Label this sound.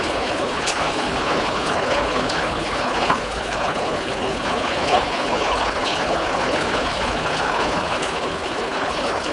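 rain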